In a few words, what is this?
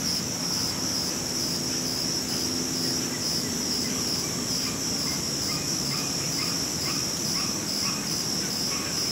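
insects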